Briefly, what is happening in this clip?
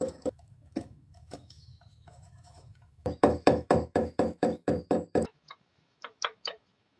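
Carving chisel working wood.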